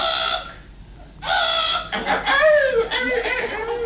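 A woman imitating a bird: two loud, shrill squawks about a second and a half apart, followed by voices and laughter.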